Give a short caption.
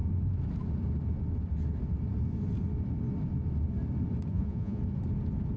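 Cabin noise of an Airbus A350-900 airliner taxiing: a steady low rumble of the Rolls-Royce Trent XWB engines at taxi power and the rolling wheels.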